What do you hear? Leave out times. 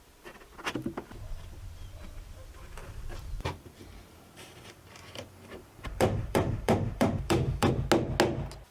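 Hammer driving nails into wooden boards.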